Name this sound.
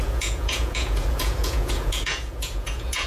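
spoon stirring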